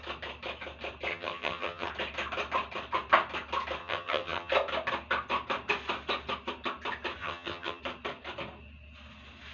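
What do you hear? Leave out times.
A metal spoon beating eggs in a small bowl, clinking against the bowl's side in rapid, even strokes.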